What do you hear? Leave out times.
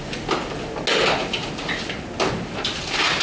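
Paper documents being handled and leafed through on a meeting table, with scattered sharp knocks and clicks.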